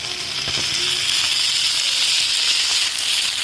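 Burger patties, buns and potato wedges frying on a Blackstone flat-top griddle: a steady sizzling hiss, with a couple of knocks right at the start.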